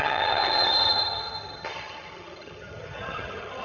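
Referee's whistle in a handball hall: one steady high blast lasting about a second and a half, over faint arena noise.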